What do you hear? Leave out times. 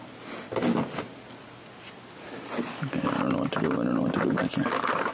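Blister-packed Hot Wheels cards being handled and set down on a table: irregular bursts of rustling card and plastic, with sharp clicks and taps in between.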